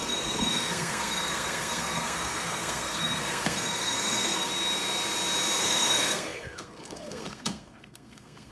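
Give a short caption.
Dyson V8 cordless stick vacuum with a motorized hard floor head running with a steady high whine.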